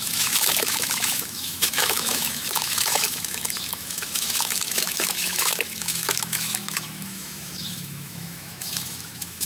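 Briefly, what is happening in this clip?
Dry cement-sand lumps crushed and crumbled by hand over a bucket: gritty crunching, and powder and grit pouring and trickling back in. It comes in repeated bursts with short lulls.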